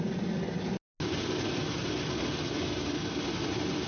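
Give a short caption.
Blower-fed waste oil burner running steadily, its flame jetting into a brick furnace.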